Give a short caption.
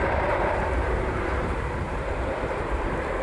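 Boeing 737-800 jet, its twin CFM56-7B turbofans running at takeoff thrust during the takeoff roll.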